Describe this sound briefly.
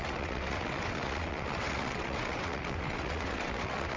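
Derbi Terra Adventure 125 motorcycle running at road speed, its single-cylinder engine droning steadily under heavy wind rush on the microphone.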